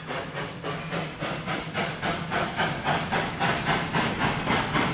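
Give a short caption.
Baldwin 2-8-0 steam locomotive's chime whistle, several notes at once, blowing long, long, short, long: the standard grade-crossing signal. Its exhaust beats steadily between the blasts. After the last blast the passenger cars roll past with a rhythmic clickety-clack of wheels over rail joints that grows louder.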